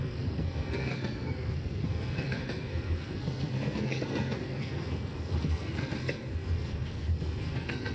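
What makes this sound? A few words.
freight train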